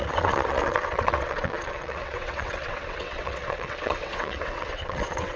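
Gravel crunching and popping under movement along a gravel road, with a steady low rumble of wind on the microphone.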